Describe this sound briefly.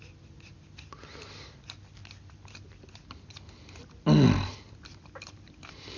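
Small irregular clicks and scrapes as a screwdriver turns the spring-loaded idle speed screw into a Honda EG1400 generator's carburetor and the carburetor body is handled.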